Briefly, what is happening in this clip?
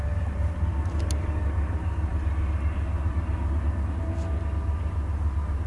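Distant freight train hauled by diesel locomotives rolling slowly past, heard as a steady low rumble with a few faint clicks.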